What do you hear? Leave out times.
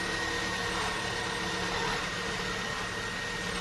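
Reciprocating saw cutting through a van's metal roof strengthening beam.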